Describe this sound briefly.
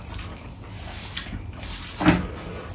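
Close-miked eating by hand: wet chewing and lip-smacking, and fingers squelching through rice and curry on a steel plate.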